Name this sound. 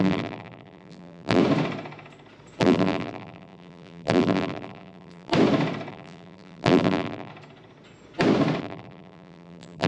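pistol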